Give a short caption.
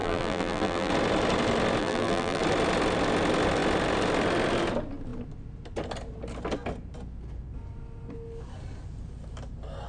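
Bernina sewing machine with a walking foot stitching quilting lines through fabric and batting, running steadily in long runs with brief stops.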